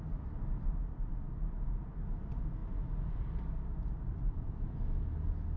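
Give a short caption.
In-cabin driving noise of a Kia Sorento 1.6 T-GDI four-cylinder petrol hybrid: a steady low rumble of engine and tyres on a wet road.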